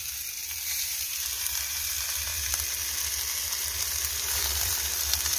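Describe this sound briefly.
Chicken and onions sizzling on a marble slab heated over charcoal embers.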